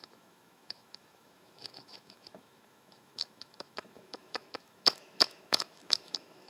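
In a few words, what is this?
plastic taps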